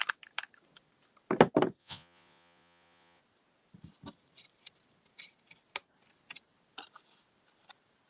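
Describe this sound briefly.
Cardstock being handled while adhesive is put on a paper belly band: scattered light paper rustles and small clicks and taps.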